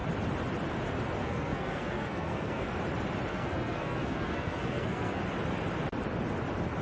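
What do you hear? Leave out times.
Ocean surf breaking offshore and washing up a sandy beach: a steady, even rush of water.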